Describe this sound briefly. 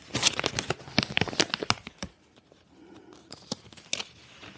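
Plastic hardware bag crinkling and paper rustling as the bag is handled and a folded quick start guide is taken out and opened.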